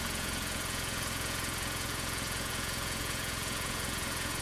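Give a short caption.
Mazda CX-5 small SUV's four-cylinder engine heard from outside the car.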